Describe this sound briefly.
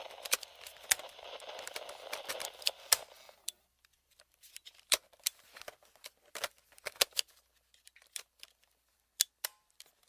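Static from a vintage FM/AM cassette-recorder radio.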